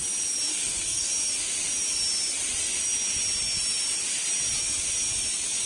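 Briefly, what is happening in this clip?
High-speed air-turbine dental handpiece running steadily, its bur cutting a model central incisor to join the depth orientation grooves: a high-pitched whine over a constant hiss.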